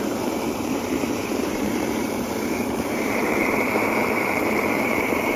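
Portable gas burner torch running with a steady rushing noise as it singes the hair off a cowhide; a steady whistle joins about three seconds in.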